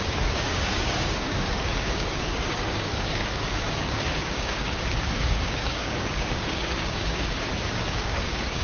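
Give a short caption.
Steady rain falling, an even hiss.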